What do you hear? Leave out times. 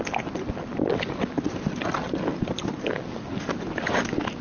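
Close-miked mouth sounds of a person eating soft chocolate lava mousse cake from a spoon: chewing and mouth smacks with irregular sharp clicks.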